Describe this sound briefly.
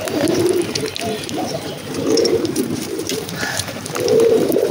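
A flock of feral rock pigeons cooing: many quiet, low coos overlapping one another throughout, with a few faint scattered clicks.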